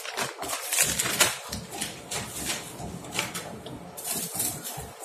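Plastic courier mailer bag crinkling and rustling as it is handled, with louder rustles about half a second in and again about four seconds in.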